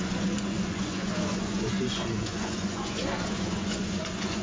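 Meat and offal sizzling on a tabletop yakiniku grill, with a few light clicks of metal tongs, over a steady low hum and faint background chatter.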